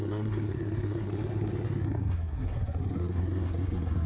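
Motorcycle engine and exhaust running loud under way, then the throttle is closed about two seconds in and the note drops to a lower, pulsing exhaust sound as the bike slows.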